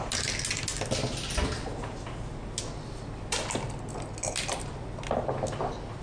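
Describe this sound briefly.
Backgammon being played: checkers clack as they are moved on the board, and dice rattle and are thrown, in clusters of sharp clicks.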